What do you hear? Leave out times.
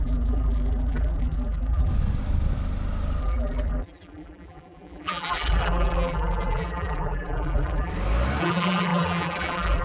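A 2008 Chevrolet Aveo5's 1.6-litre four-cylinder engine is heard.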